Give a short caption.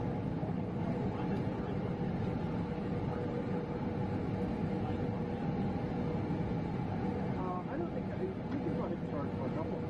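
Cabin noise of a Boeing 777 taxiing in at low speed with its engines at idle: a steady hum carrying a constant whine.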